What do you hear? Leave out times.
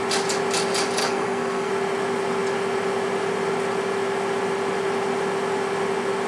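Guinea pig nibbling a cat's fur with its teeth.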